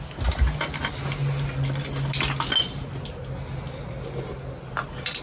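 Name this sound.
spray can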